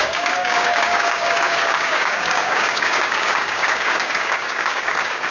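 Audience applauding steadily, many hands clapping at once. A single held high note rings over the clapping for about the first two seconds.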